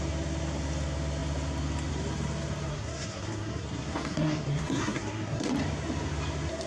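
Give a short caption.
CAT 305E2 mini excavator's diesel engine running steadily under hydraulic load while its bucket digs and scrapes through broken concrete and brick rubble.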